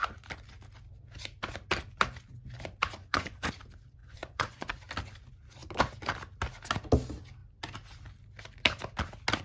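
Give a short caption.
A deck of tarot cards being shuffled by hand: irregular runs of quick, sharp card clicks and flicks.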